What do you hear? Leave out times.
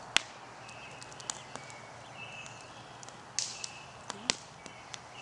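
Outdoor evening ambience: a wood fire crackling in a steel fire bowl with a few sharp pops.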